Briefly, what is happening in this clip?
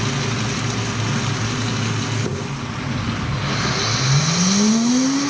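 High-powered countertop blender running, grinding soaked nuts and dates with water into a thick paste.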